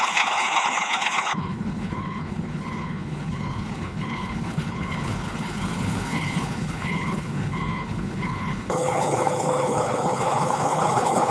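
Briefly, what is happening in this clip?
Heavy vehicle engine running with a reversing alarm beeping at an even pace.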